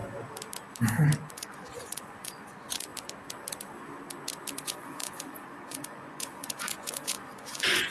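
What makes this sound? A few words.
computer mouse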